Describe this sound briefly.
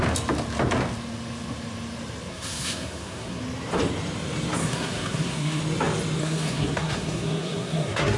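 New Way rear-loader garbage truck at work.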